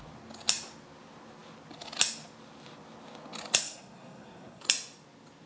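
Scissors snipping tufted yarn pile, four sharp cuts about a second and a half apart, trimming stray loops on a tufted pillow.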